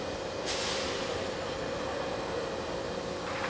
Gare Thiers, Nice, France - Train arriving
Location: Platform 1
Direction: facing North West
Recorder: ZOOM H1